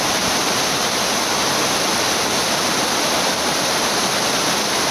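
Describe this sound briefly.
Waterfall pouring over rock ledges into a shallow stream.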